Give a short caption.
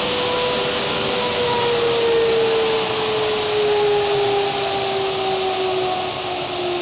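PET bottle recycling line running, its blowers and air-drying system making a loud, steady rush of air with a few steady whines.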